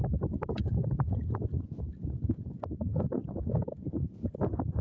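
Choppy water slapping and lapping irregularly against the hull of a small boat, over a heavy low rumble of wind on the microphone.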